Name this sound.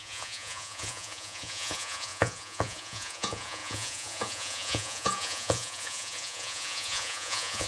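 frying food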